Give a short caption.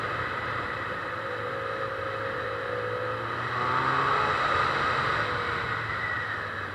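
Honda CB1000R's inline-four engine under way.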